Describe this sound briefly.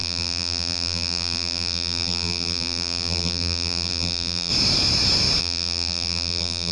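Steady chorus of insects: a continuous high-pitched trill with a fainter, lower trill and a softly pulsing line between them, unchanging throughout.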